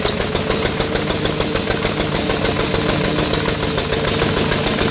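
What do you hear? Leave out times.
Single-cylinder Asaa stationary diesel engine running with a steady, even beat, powering a threshing machine as sheaves are fed in, with the machine's hum over it.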